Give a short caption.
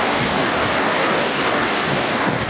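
Steady rush of wind on the microphone mixed with breaking waves of a storm-rough sea.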